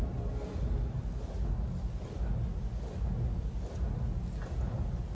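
Wind buffeting a handheld camera's microphone outdoors: a steady, loud, low rumble with no clear events standing out.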